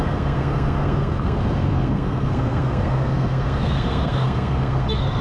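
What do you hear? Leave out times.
Motorcycle riding at a steady speed: a constant low engine hum under heavy rushing wind and road noise on a low-mounted camera microphone.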